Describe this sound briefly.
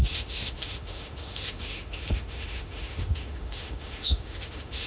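A pet budgerigar and peach-faced lovebird chatter softly in a quick run of short chirps.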